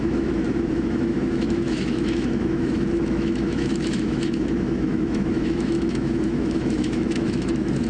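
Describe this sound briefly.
Inside the cabin of a Boeing 787-9 rolling slowly onto the runway: its GEnx engines at low taxi thrust give a steady hum over the cabin air noise.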